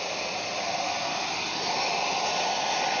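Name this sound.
hair dryer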